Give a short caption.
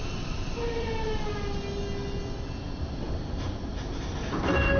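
Seibu 30000-series train's Hitachi two-level IGBT VVVF inverter whining in several tones that fall steadily in pitch as the train brakes.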